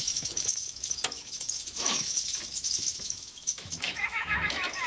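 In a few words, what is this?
dog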